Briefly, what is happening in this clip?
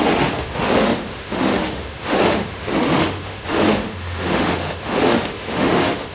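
Smovey vibration ring swung back and forth by hand.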